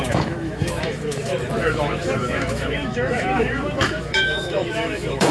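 A few sharp gunshots from the shooting range, the loudest about five and a half seconds in, heard over people talking nearby.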